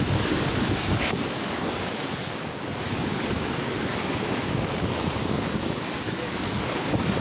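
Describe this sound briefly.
Storm-surge waves breaking and churning over the shore in a typhoon, with strong wind buffeting the microphone.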